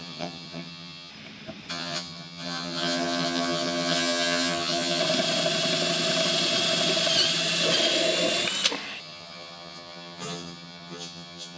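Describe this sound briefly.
DeWalt cordless drill drilling into a metal bracket.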